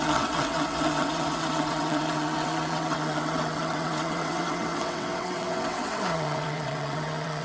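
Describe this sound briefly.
Red Black+Decker countertop blender running on its low setting, blending papaya, crushed ice and milk into juice.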